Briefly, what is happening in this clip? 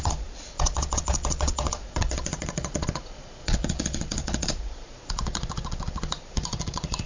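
Fast typing on an Apple Magic Keyboard for iPad Pro: dense runs of key clicks in bursts.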